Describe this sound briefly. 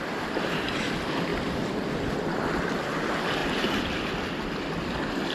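Seawater washing and sloshing among concrete tetrapods at the foot of a breakwater, as a steady wash, with wind buffeting the microphone.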